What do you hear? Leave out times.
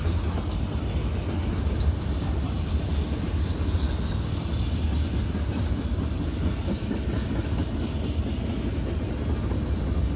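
Freight cars of a slow-moving freight train rolling past with a steady low rumble.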